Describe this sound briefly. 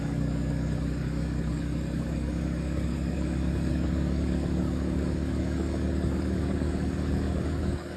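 Motorcycle engine running under way at road speed, a steady engine note with road noise.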